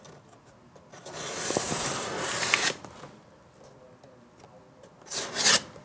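Scissor blade slicing along the packing tape on the top seam of a large cardboard box: one long rasping scrape about half a second in, then a shorter one near the end.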